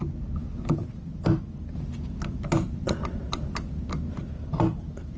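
Scattered sharp clicks from a KitchenAid stand mixer's planetary unit as its shaft is turned by hand and the unit is pushed up onto the gear housing: the sound of its gears being worked into line. The loudest clicks come about one and a half seconds in and near the end.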